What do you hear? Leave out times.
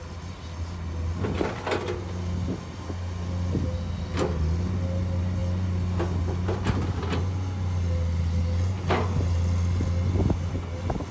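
Komatsu PC210 excavator's six-cylinder diesel engine running with a steady low drone.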